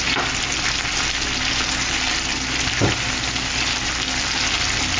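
Sliced andouille sausage sizzling steadily in a skillet while it is stirred with a spatula, with a couple of knocks of the spatula against the pan, about half a second in and about three seconds in.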